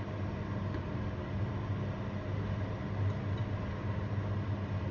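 Steady electric hum with a hiss of vegetables cooking in a frying pan on the hob, and a faint scrape or two of a spatula stirring them.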